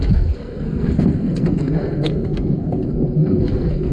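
Small boat's outboard motor idling low and steady, left in gear, with scattered light clicks and a brief knock about a second in.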